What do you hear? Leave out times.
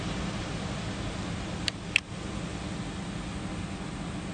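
ED2T electric multiple unit approaching through a station.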